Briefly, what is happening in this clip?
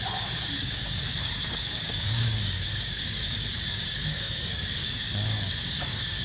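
Steady, high-pitched insect chorus droning without a break.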